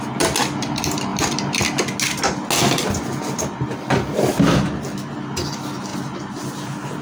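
Hard plastic clicks and knocks from the Canon G1010 printer's plastic housing being handled, ending just past halfway in a louder, deeper thump. After that only a faint steady hum remains.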